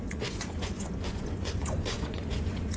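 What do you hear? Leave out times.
Close-miked eating of pani puri: crisp hollow fried puri shells filled with spiced water being bitten and chewed, a steady run of crunching with three louder crunches spread through.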